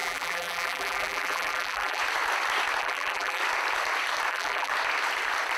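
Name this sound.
audience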